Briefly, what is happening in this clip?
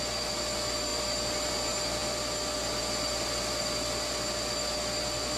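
Steady machinery noise with a constant high whine.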